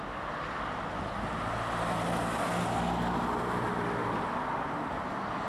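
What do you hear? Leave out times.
Road traffic.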